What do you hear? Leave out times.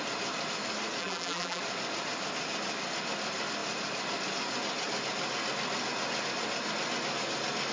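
1928 Rolls-Royce Phantom I's straight-six engine running smoothly at idle on its first test run in 15 years.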